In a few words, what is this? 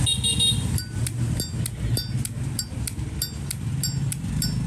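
lighter lid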